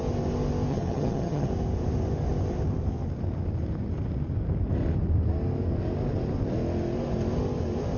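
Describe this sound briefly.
Crate Late Model dirt race car's V8 engine at racing speed, heard from inside the cockpit.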